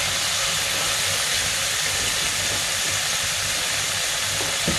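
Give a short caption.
Oil sizzling steadily in a frying pan as sliced onions, sweet preserved radish and chili flakes fry over medium heat, with an occasional soft scrape of a silicone spatula stirring them.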